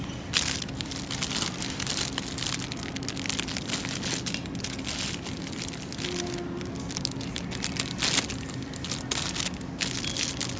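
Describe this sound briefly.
Crinkling and crackling handling noise with many scattered clicks, over a faint steady low hum.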